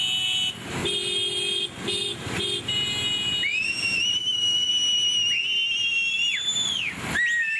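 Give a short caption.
Motorcycle engines running in a moving procession.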